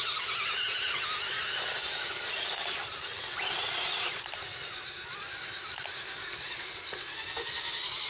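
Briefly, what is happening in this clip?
Electric motor and gears of a scale RC truck whining as it is driven, swelling and fading.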